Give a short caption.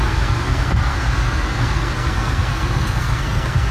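Steady low rumble of an Amtrak Northeast Regional passenger coach rolling on the rails, heard from inside the car.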